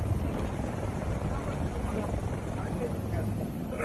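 Steady noise of a helicopter, heard from inside its cabin at the open door, with faint voices under it.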